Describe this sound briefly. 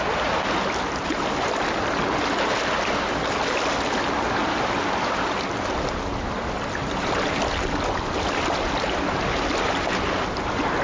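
Water washing and splashing, with wind gusting on the microphone: a steady rushing noise broken by a few short, sharp splashes or buffets.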